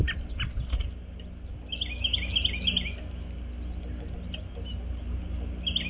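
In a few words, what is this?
songbird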